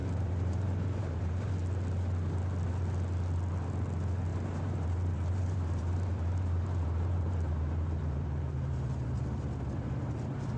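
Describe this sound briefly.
Straight-piped Subaru Impreza WRX's turbocharged flat-four rumbling, heard from inside the cabin while driving.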